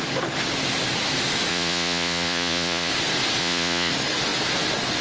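Steady rushing noise of an electric air blower keeping an inflatable obstacle course up, with a low hum.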